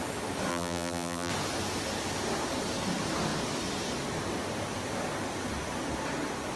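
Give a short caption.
Steady, even din of a snack food processing line running, including an octagonal seasoning drum turning with snack sticks tumbling inside.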